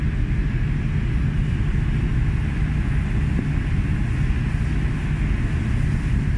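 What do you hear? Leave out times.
Steady low drone of a ship's engine, heard from on deck.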